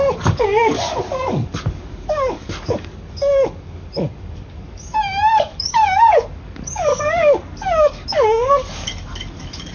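Shiba Inu whining: a run of about ten short, high cries that waver up and down in pitch, ending about nine seconds in.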